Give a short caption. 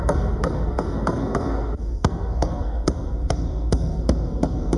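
Claw hammer driving a long finish nail through a wooden door's brick molding into the framing.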